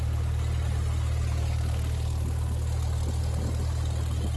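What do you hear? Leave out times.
A single-engine Cessna's piston engine and propeller running steadily at low taxi power, heard inside the cabin as a deep steady drone.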